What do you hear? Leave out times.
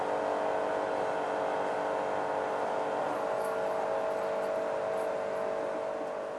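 A shower running: an even hiss of spraying water with scattered small drips and taps.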